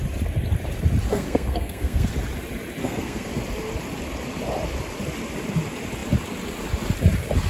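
Wind buffeting the microphone in uneven gusts, with a few short knocks scattered through.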